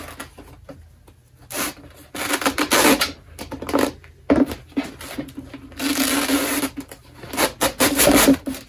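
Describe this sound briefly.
Peel ply fabric being stripped off a freshly fiberglassed cardboard rocket airframe tube, ripping away from the cured epoxy in a series of uneven pulls.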